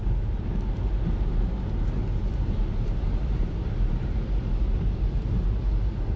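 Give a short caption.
Ford EcoSport driving on a wet road in the rain: a steady rumble of engine and road noise with tyre hiss.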